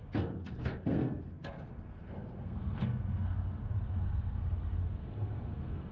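Hood latch of a Chevrolet Bel Air being released and the hood lifted: a run of metallic clicks and clunks in the first two seconds and another click about three seconds in. A steady low rumble runs underneath from about two seconds on.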